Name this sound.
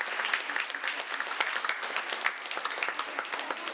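applause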